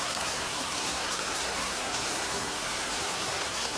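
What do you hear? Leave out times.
Recorded rain ambience: a steady, even hiss of falling rain with scattered individual drops ticking sharply on top.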